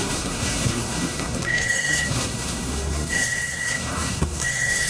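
Electrocautery unit's activation tone: a steady high beep of about half a second, sounding three times after a first one ends at the start, each time the surgeon cauterizes the wound to stop bleeding.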